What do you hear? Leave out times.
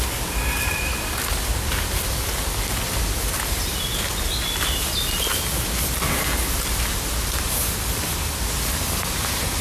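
Footsteps on a dirt and gravel path over a steady low rumble.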